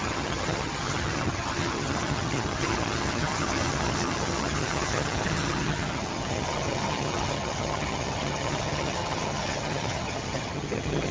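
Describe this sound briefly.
Water rushing and splashing along the hull of a Gunboat 68 sailing catamaran under way, with wind buffeting the microphone.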